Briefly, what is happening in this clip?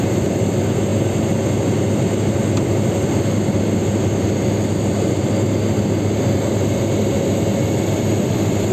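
Aircraft cabin noise in flight: the steady, unbroken drone of the engines and airflow heard from inside the cabin, with a faint constant hum.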